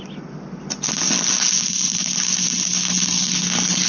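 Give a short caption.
Stick-welding arc from a buzz-box welder crackling and sizzling steadily over a low hum as a bead is run on steel tubing.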